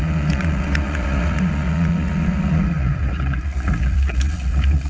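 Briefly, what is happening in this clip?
Gaiola off-road buggy's engine driving under load through rough ground.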